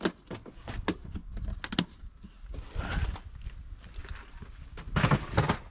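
Small hardware and containers being handled in a van's storage: a run of sharp clicks and knocks with rustling between them, and a louder clattering rustle about five seconds in.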